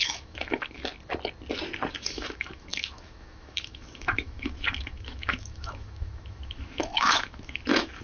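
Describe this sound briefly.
Close-miked biting and chewing of boneless fried chicken in sweet-spicy yangnyeom sauce, a steady stream of crisp crunches and wet mouth sounds.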